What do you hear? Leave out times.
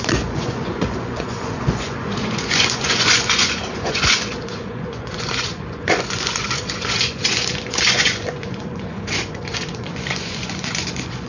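Plastic toy-train packaging crinkling and rustling as it is cut and pulled open, in several bouts, with a few sharp clicks and snaps between them.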